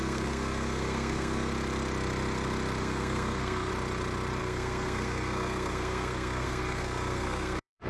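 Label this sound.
outboard motor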